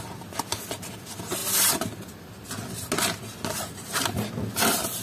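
Printed picture cards being pried apart and shuffled by hand, new cards stuck together: short papery rustles and scrapes with scattered small clicks, the sharpest click near the end.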